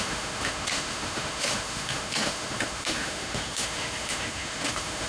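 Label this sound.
hoe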